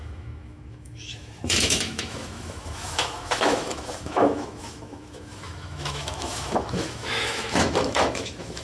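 Cardboard storage boxes being pulled off metal shelving and set down: one loud knock about a second in, then a series of shorter knocks and scrapes.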